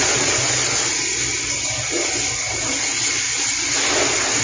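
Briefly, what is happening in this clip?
Pininyahang manok (chicken and pineapple stew) simmering in a wok, a steady sizzling, bubbling hiss.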